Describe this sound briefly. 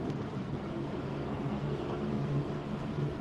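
LCAC hovercraft under way, heard from its cockpit: a steady low hum of its gas turbine engines under a rushing noise.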